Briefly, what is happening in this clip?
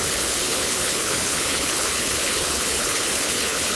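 Waterfall cascading in many thin streams down a broad face of columnar basalt: a steady, even rush of falling water.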